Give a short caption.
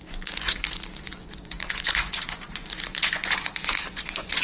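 Foil wrapper of a Magic.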